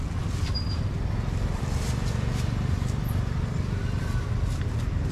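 Busy street ambience: a steady low rumble of traffic with scattered light clatter and brief faint chirps or beeps.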